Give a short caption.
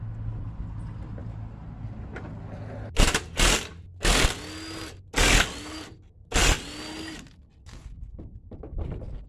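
Power impact wrench on the torque converter's bolt of a 224cc Predator engine, fired in about nine short bursts.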